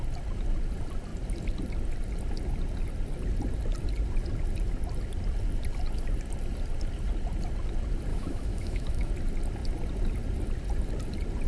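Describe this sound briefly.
Aquarium air stone sending a steady stream of bubbles up through the water, a continuous bubbling and trickling wash with small pops of bubbles breaking at the surface.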